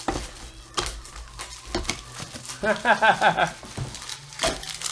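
Foil trading-card pack wrappers crinkling and cards being handled, a run of sharp crackles and rustles. A brief voice-like sound comes about three seconds in.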